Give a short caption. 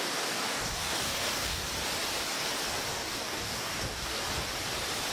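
Strong wind blowing steadily over the open river.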